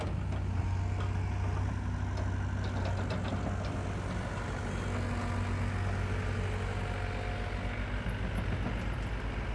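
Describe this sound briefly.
Diesel engine of a 2015 Hitachi ZX85USB excavator running steadily.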